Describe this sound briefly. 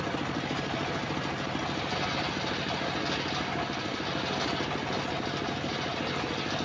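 Engine-driven homemade circular saw bench running steadily, its large blade cutting lengths of wood for roof rafters.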